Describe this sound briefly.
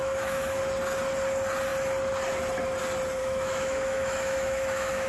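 Steam cleaner with vacuum extraction running, its suction motor giving a steady high whine over the hiss of steam and hot water being sprayed onto and sucked back out of a fabric seat.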